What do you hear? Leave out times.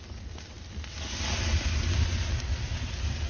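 Flat iron steak sizzling on a mesh grill grate over a wood fire, with scattered crackles.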